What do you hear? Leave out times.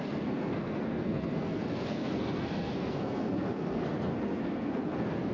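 Steady wind buffeting the microphone: an even, loud rumble with no break.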